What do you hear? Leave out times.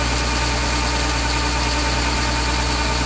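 Kubota combine harvester running steadily.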